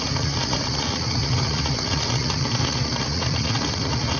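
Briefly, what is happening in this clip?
Gas stove burner flame running with a steady low rumble.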